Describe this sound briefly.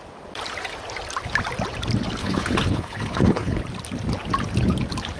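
Lake water lapping and sloshing in the shallows around a floating log, with irregular small splashes and some wind buffeting on the microphone.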